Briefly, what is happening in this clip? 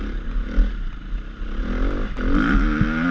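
KTM EXC 350 four-stroke single-cylinder dirt bike engine at race throttle, heard from on board.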